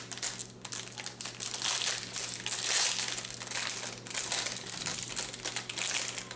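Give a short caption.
Clear plastic packaging bag crinkling continuously as it is handled and opened to take out a fishing lure.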